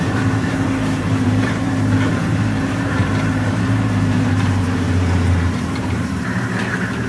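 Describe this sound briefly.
Open safari game-drive vehicle's engine running steadily as it drives along a dirt track, its engine note shifting a few times with speed and gear.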